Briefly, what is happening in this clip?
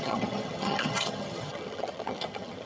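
Small clicks and scrapes of a socketed DIP RAM chip being pried out of a computer motherboard and a replacement chip pressed in by hand.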